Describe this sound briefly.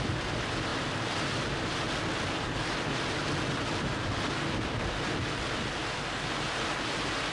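Heavy typhoon rain and wind on a moving car, heard from inside the cabin: a steady rushing of rain and wet-road tyre noise over a low rumble.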